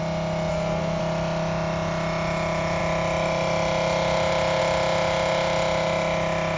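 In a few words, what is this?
pump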